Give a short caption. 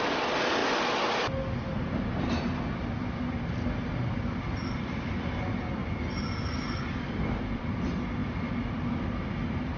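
Train moving through a station.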